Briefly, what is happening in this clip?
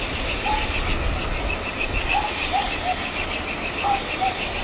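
Steam locomotive approaching along the line with a low, steady rumble, birds calling over it with short chirps.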